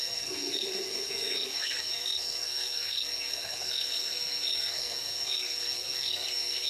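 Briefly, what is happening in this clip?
Evening insect chorus of crickets.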